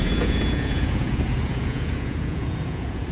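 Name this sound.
traffic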